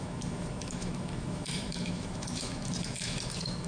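Small clicks and light scraping as a smartphone's main circuit board is lifted out of its frame, with one sharp click about one and a half seconds in and a run of small clicks near the end.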